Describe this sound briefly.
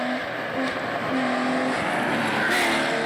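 Historic rally cars driven flat out along a gravel special stage, their engines revving up and down through the gears as they approach. Loud passes come one after another, the loudest with a sharp drop in pitch as the car goes by close.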